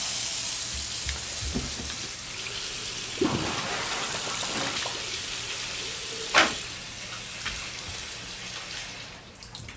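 Toilet flushing: water rushes in all at once, then slowly dies away over about nine seconds, with a few small knocks and one sharp knock about two-thirds of the way through.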